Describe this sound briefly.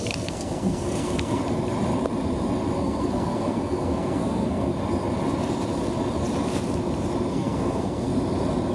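Steady low rumble of wind and sea surf on a rocky shore.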